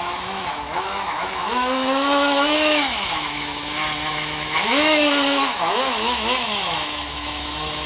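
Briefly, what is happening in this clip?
Radio-controlled Blizzard model's electric drive motor and gears whining as it drives. The pitch rises and falls with the throttle, and later holds high for long runs.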